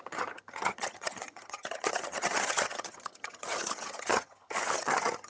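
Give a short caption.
Plastic Lego parts bags crinkling as hands rummage through a plastic storage bin of loose Lego pieces.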